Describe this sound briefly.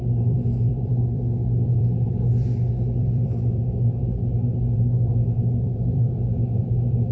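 Steady low machine hum in a workshop, unchanging throughout, with a few faint light ticks.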